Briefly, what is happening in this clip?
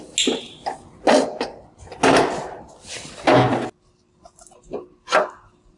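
Metal clanks and knocks as a belt positioner frame is lifted and set against a conveyor's metal structure.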